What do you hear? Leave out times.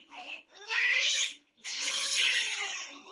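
A toddler crying.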